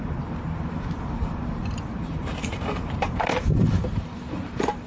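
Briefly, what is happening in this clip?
Small fire of split kindling catching in a steel mini stove.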